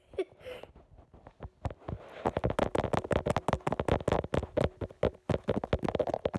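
Rapid, irregular clicking and knocking, many per second, starting about two seconds in: handling noise of a phone being gripped and moved about, fingers rubbing and tapping on its body over the microphone.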